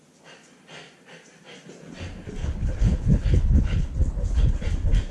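A husky puppy moving with a GoPro strapped to its back. From about one and a half seconds in there is loud, low rumbling and rapid knocking as the harness-mounted camera is jostled against the puppy's fur and body.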